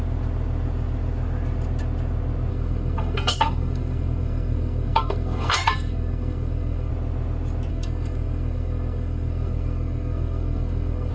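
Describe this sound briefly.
A heavy engine idling steadily throughout.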